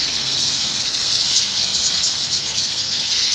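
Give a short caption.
Many small birds chirping at once in a dense, continuous chorus of high chirps.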